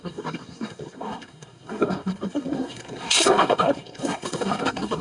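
Piglets grunting, with a loud squeal about three seconds in as one is picked up and put into a wire carrying basket.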